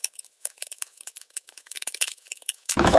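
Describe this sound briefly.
Aviation tin snips cutting a strip from a black plastic engine cooling shroud: a run of many quick, crisp snips.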